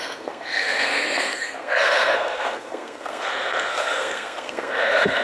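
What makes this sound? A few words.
breathing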